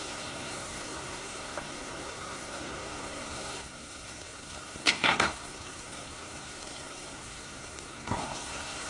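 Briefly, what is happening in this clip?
Dried fish and spices sizzling in oil in a steel pot, stirred with a spatula that knocks against the pot now and then.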